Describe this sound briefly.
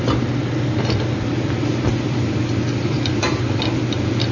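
Chicken cooking in a stainless-steel pot and being stirred with a wooden spatula: scattered knocks and scrapes against the pot, in clusters, over a steady low hum and light sizzling.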